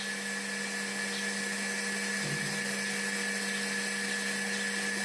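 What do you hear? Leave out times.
Small DC electric motor running steadily with a constant hum and hiss, turning a belt drive on a miniature juicer.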